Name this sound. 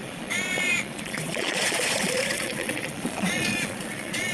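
bird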